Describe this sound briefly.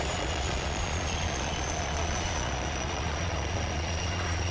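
Freight train of tank cars rolling past behind two Union Pacific diesel locomotives: a steady low engine drone and the rumble of the cars.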